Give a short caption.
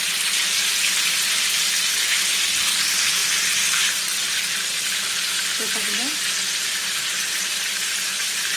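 Marinated lamb chops sizzling steadily as they shallow-fry in hot vegetable oil in a nonstick frying pan.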